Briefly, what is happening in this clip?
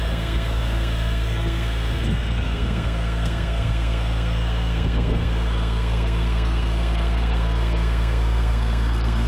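A vehicle engine running steadily at idle, a constant low hum throughout.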